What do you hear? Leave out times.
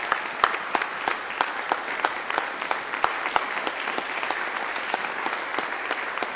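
Audience applauding, many hands clapping steadily.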